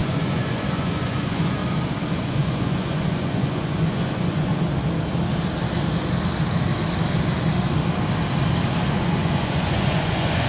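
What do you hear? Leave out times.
Steady jet-engine noise from airliners taxiing and holding on the runway, heard through the terminal's window glass.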